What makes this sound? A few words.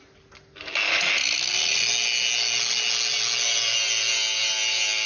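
angle grinder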